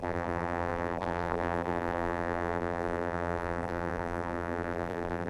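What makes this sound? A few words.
background noise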